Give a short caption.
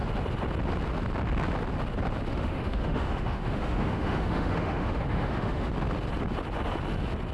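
Wind rushing over the microphone of a camera on a moving vehicle, mixed with road and engine noise: a loud, steady rush with no breaks.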